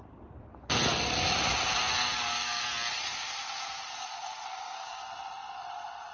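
Power tool cutting into the fiberglass top of a boat transom: a steady, harsh, high-pitched whir that starts abruptly about a second in.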